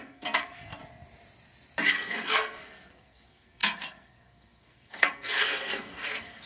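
A flat metal scraper dragged across a hot, thick steel griddle plate in about five rasping strokes, scraping cooked-on burger residue off the surface.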